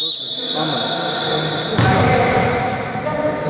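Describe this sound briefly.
A basketball bouncing on a hardwood gym floor during play, with players' voices echoing in the large hall.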